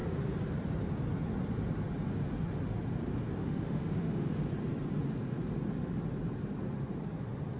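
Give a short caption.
Automatic tunnel car wash heard from inside the car: water jets spraying on the glass and body while spinning cloth brushes rub and slap over the car, a loud steady rumble.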